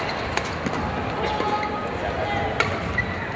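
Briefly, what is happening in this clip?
Badminton play: a few sharp, irregular knocks of rackets striking the shuttlecock and brief shoe squeaks on the court mat, over the murmur of indistinct voices in the hall.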